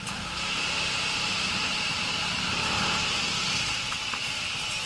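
Motorcycle engine running steadily at low speed, a low pulsing rumble under a steady high hiss.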